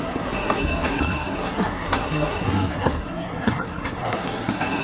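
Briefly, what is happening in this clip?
Narrow-gauge train coaches running through a curve, heard from an open coach window: a steady rumble with irregular knocks from the wheels, and a thin high wheel squeal that comes and goes.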